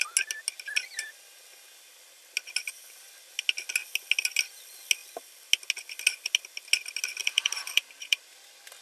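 Butter sizzling as it melts and foams in a hot pot, with fast irregular crackles and pops over a faint hiss; the crackling eases briefly about one and a half seconds in, then comes back denser.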